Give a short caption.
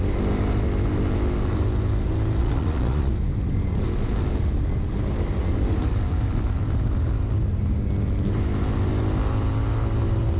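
Single-cylinder four-stroke motorcycle engine ridden hard on a dirt trail. Its pitch climbs through each gear and drops at the shifts several times, over a steady wind rush on the bike-mounted microphone.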